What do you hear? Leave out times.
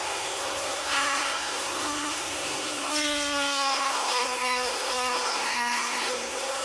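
Black & Decker plunge router running as it routes wood: a steady motor whine whose pitch dips and recovers several times.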